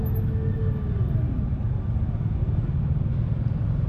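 Motorcycle engine passing close by, its pitch falling as it goes past, over a steady low rumble of street traffic.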